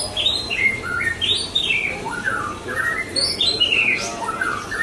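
A songbird singing: a quick, varied run of clear whistled notes, each sliding downward, repeated in phrases.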